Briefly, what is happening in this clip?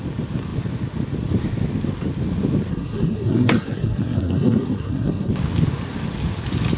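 Wind buffeting the microphone of a camera carried while riding a bicycle: a steady, low, gusting rumble.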